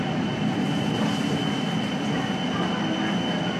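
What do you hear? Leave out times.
BTS Skytrain carriage running, heard from inside: a steady rumble with a thin, steady high whine through it, as the train enters a station.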